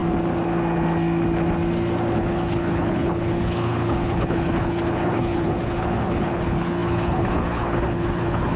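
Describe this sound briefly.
Outboard motor of a small fibreglass fishing panga running hard through surf, with water rushing and splashing along the hull.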